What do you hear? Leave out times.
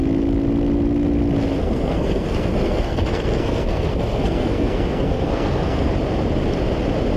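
KTM 690 SMC R supermoto's single-cylinder engine with a Wings aftermarket exhaust, heard from a camera on the bike under heavy wind noise. It pulls with a slowly rising note.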